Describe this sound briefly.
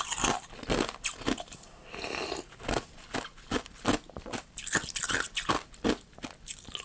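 Thin, hollow ice shells being bitten and chewed: a dense, continuous run of sharp crunching and crackling as the ice breaks up.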